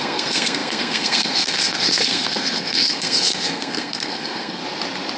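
Crisp rustling and light clicks of a paper leaflet being unfolded and handled, busiest for about four seconds and then tapering to a few faint ticks.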